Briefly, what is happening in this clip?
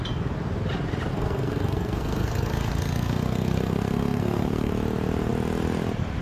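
Motorbike traffic on a city street: steady engine and wind rumble.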